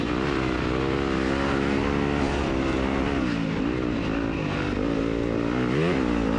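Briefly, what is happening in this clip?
2021 Yamaha YZ250FX dirt bike's single-cylinder four-stroke engine, heard from on board, revving up and down as the bike is ridden hard, its pitch rising and falling constantly with throttle and gear changes.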